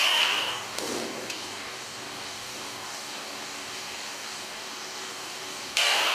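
Batting-cage pitching machine cycling twice, about six seconds apart. Each cycle is a sudden hiss with a steady high tone lasting under a second, followed about a second later by a duller thump as the pitch arrives.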